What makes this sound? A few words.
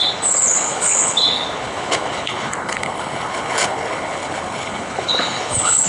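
bird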